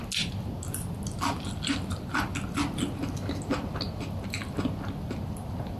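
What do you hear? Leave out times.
Close-miked chewing and biting of crispy funchoza glass-noodle salad with chicken and raw vegetables, with many sharp crunches scattered throughout.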